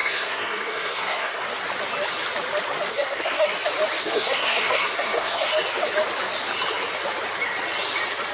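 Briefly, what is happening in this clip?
Steady running water, with a rhythmic pulsing animal call that comes and goes and faint high chirps over it.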